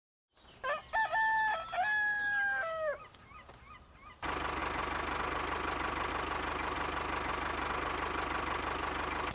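A rooster crows once, a single drawn-out cock-a-doodle-doo about a second in. From about four seconds in, the DIY mini tractor's small motor runs steadily with a thin whine.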